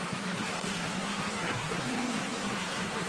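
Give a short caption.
Steady hiss of water, like rain or running water.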